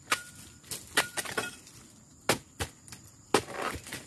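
Palm harvesting chisel (dodos) on a long pole striking and cutting through the woody frond bases of an oil palm. There are about eight sharp chops at uneven intervals, a few with a brief metallic ring.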